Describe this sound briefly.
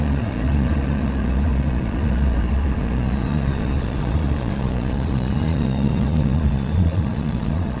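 Jet airliner cabin noise during final approach and landing: a steady engine drone and airflow rumble.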